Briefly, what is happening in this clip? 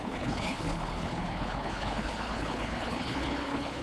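Mack E7 12-litre inline-six turbo diesel of a semi tractor running steadily.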